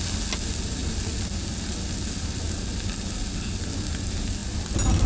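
Thin slices of meat sizzling on a tabletop yakiniku grill, a steady high hiss. About four and a half seconds in it gives way to a fuller, lower background noise.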